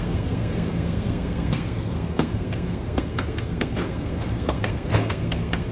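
Bakery machinery running with a steady low hum, with scattered sharp clicks and knocks throughout.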